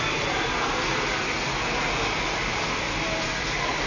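Steady, loud rushing noise with faint, indistinct voices underneath.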